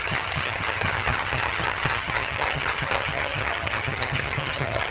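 An audience applauding steadily, with loud close claps coming about four times a second through the clapping.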